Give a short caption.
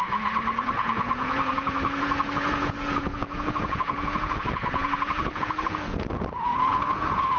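BMW E30's M20B27 straight-six revving up and down over and over as the car drifts, the engine note rising and falling with each throttle stab.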